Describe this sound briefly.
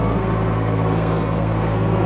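Lawn mower engine running at a steady speed, close to the microphone.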